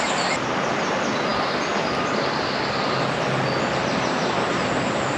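Woodland ambience: a steady background rush with faint, scattered bird chirps.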